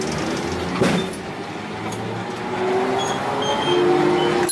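Tosaden street tram no. 604 running along its track, heard from just behind the driver: a steady rumble of the car, with one sharp knock about a second in. From about halfway on, a faint motor whine climbs slowly in pitch as the tram picks up speed.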